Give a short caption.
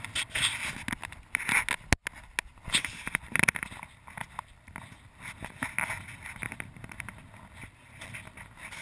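Wind rumbling on a body-worn action camera's microphone, with the scuffs and rustle of footsteps in loose dune sand.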